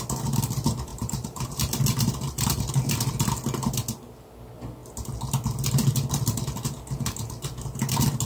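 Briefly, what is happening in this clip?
Typing on a computer keyboard.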